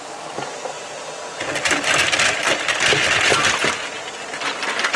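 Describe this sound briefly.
Ice cubes clinking and rattling in water against a black enamel pot and a stainless steel sink, with sloshing water, as blanched pears are turned in an ice-water bath to cool. The clicks are scattered throughout.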